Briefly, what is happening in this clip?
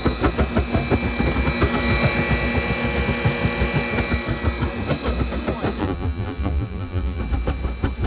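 Waste-oil-fired radiant tube burner running with its combustion blower: the flame pops in rapid irregular pulses over a low rumble, with a steady whine from the blower. The burner is still cold and warming up, so the oil nozzle is not yet burning properly.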